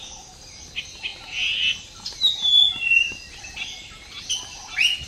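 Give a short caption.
Songbirds chirping.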